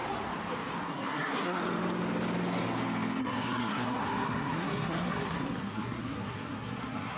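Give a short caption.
Street ambience: road traffic with an engine hum, changing abruptly several times.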